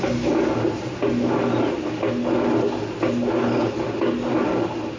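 Whirlpool Xpert System top-load washer agitating with no water in the tub during its automatic test cycle: the motor runs with a click about once a second, then winds down near the end.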